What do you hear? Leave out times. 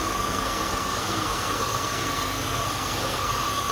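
Shop machinery running steadily: a constant drone of noise with a steady high-pitched whine over a low hum.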